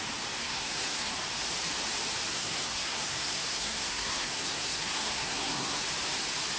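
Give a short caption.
The Ma Oya river rushing: a steady, even hiss of flowing water with no breaks.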